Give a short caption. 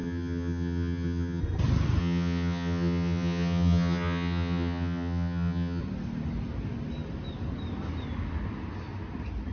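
Low engine rumble inside an airliner cabin as it taxis.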